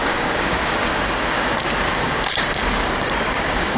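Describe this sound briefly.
Via ferrata gear jangling and clinking, carabiners and metal hardware on a harness, with footsteps on loose rock.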